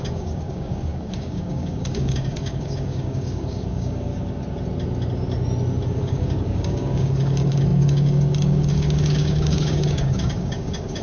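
Ride inside a moving city bus: the engine's low hum and road noise, with the hum swelling about halfway through, loudest around two-thirds in, then easing back near the end. Scattered clicks and rattles from the cabin.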